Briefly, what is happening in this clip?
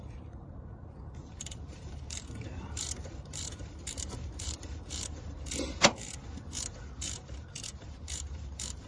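Ratchet wrench clicking through repeated short strokes on a bolt.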